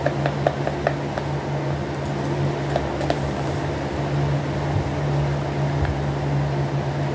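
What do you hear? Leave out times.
Electric fan humming steadily.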